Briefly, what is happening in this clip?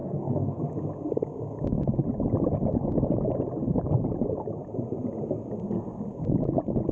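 Muffled underwater rush and gurgle of moving water, heard through a waterproof camera housing, rising and falling in swells with no clear separate events.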